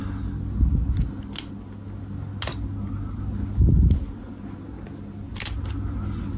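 Sparse small clicks of a precision screwdriver and fingers working the screws and plastic parts of a Kyosho Mini-Z Buggy chassis, with a dull bump of handling about three and a half seconds in and a quick run of clicks near the end.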